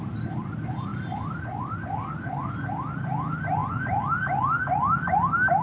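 A siren sounding a fast, repeating rising whoop, about three a second, growing louder over a low rumble of traffic.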